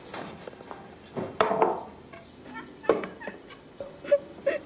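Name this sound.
rooster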